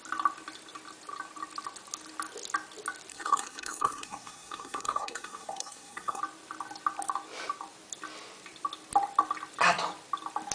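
Water dripping and trickling in a continual irregular patter of small drops, with a couple of louder splashes near the end.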